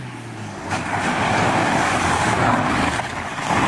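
Toyota Yaris sedan slowing and pulling onto gravel: its low engine note drops away, then the tyres crunch over the gravel for about three seconds and stop suddenly as the car halts.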